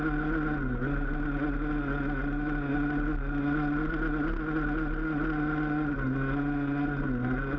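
Enduro motorcycle engine running steadily under way, its pitch dipping briefly about a second in and twice near the end as the throttle eases off and comes back.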